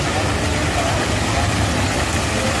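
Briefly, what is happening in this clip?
Outdoor ambience: faint, indistinct voices of people nearby over a steady low rumble.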